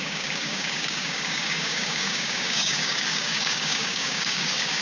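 Steady outdoor background noise with a few faint clicks and ticks scattered through it.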